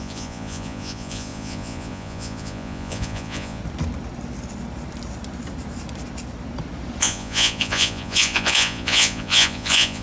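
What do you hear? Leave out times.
Pepper mill being twisted to grind black pepper.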